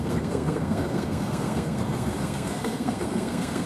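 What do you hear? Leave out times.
Loaded timber wagons of a long freight train rolling steadily past at close range, the wheels running over the rails.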